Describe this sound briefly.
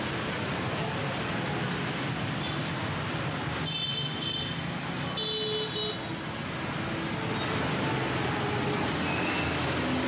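Steady street traffic noise of passing motor vehicles.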